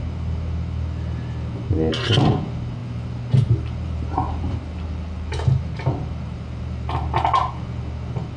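Multimeter test probes clicking and scraping against the metal screw terminals of a switching power supply: several short knocks, the loudest about two seconds in, over a steady low hum.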